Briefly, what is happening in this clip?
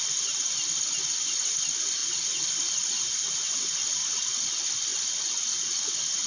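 Night insect chorus: crickets trilling steadily and high, with a higher chirp repeating at a regular beat above them.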